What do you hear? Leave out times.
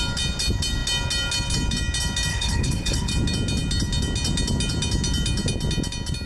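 Standard railcar RM31 approaching on the track, its engine giving a steady low rumble.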